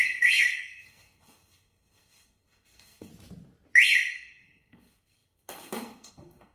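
Scooter anti-theft alarm chirping: two quick chirps about half a second apart, then a single chirp about three and a half seconds in. A short knock near the end.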